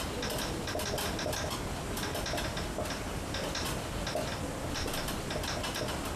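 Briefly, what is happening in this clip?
Marker pen writing on a whiteboard.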